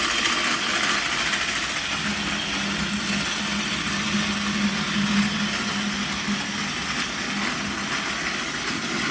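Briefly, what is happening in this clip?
Plarail TS-24 Caitlin battery-powered toy train running laps on plastic track: a steady small-motor whine with wheel rattle.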